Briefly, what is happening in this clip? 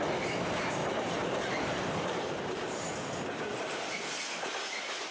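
A Freightliner Class 66 diesel freight train with a long rake of container wagons passing at speed.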